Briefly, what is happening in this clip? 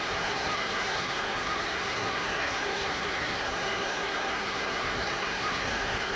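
Tek Sumo flying wing's electric motor and propeller whining steadily in flight, heard from the onboard camera, over a constant rush of wind across the airframe.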